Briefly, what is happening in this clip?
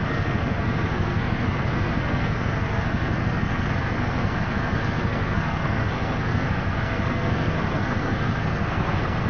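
Air-cooled Deutz F4L912 four-cylinder diesel of an Otokar M-2000 minibus idling steadily, heard from inside the cab.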